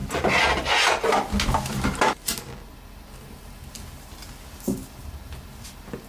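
Rustling and scraping of hands rummaging among objects on a tiled shelf, ending with a couple of sharp scrapes and clicks about two seconds in as a cigarette is lit. After that it is mostly quiet, with a faint click about four and a half seconds in.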